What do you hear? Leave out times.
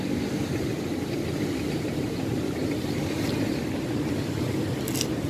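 Handling noise: clothing brushing over the microphone and a backpack being rummaged, with short scrapes and clicks, over a steady low rumble.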